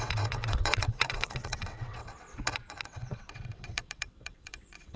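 Irregular mechanical clicks and knocks over a low rumble of handling, as a carp rod and reel are worked while playing a hooked fish. The clicking is busiest in the first couple of seconds and grows sparser later.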